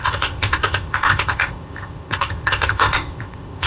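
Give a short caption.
Typing on a Keycool KC84 mechanical keyboard with lubed Gateron KS9 Black linear switches, a steel plate and an ABS case: quick runs of keystrokes broken by short pauses, over a faint steady low hum.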